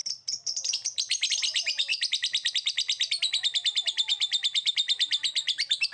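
Blue masked lovebird giving a long 'ngekek' trill. A few sharp, spaced chirps run together about half a second in into a fast, rattling string of high notes, about a dozen a second, held for several seconds.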